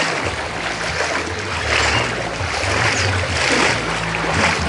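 Wind buffeting the microphone in an uneven low rumble over a steady outdoor hiss.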